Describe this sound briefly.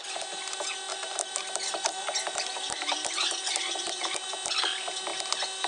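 Mechanical clicking and rattling, irregular and rapid, over a faint steady whine.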